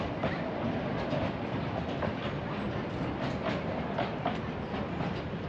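Miniature passenger ride train running on its narrow track: a steady running noise with irregular sharp clicks of the wheels over the rail joints, fading slightly toward the end as it moves away.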